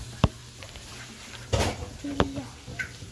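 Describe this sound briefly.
Irregular knocks, taps and rustling from things being handled close to the microphone, with a few sharp clicks.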